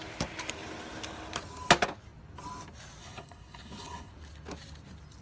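Epson EcoTank inkjet printer printing a page: the print-head carriage runs steadily for about two seconds, a sharp clack comes just after, then quieter scattered clicks as the paper feeds.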